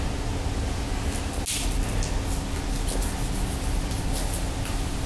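Light clicks and scuffs of two cats pawing at a wand toy on a tile floor, with one sharper click just under two seconds in, over a low steady hum.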